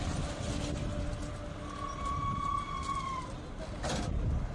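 Low, steady rumble of an idling vehicle engine and highway traffic, with one steady high tone, like a distant horn, lasting about a second and a half about two seconds in, and a short rushing noise about four seconds in.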